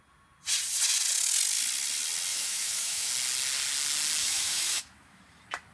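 Can of compressed air blasting a fidget spinner: a loud hiss for about four seconds, with a faint whir underneath that rises in pitch as the spinner speeds up. The hiss cuts off sharply, and a single click follows a moment later.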